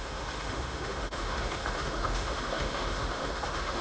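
A pot of meat stew simmering on a gas burner gives a steady, soft bubbling crackle while red palm oil is poured in.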